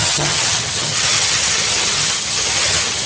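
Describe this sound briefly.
Plastic wrapping bag rustling and crinkling as it is pulled off a portable washing machine, a dense uneven crackle over a steady hiss.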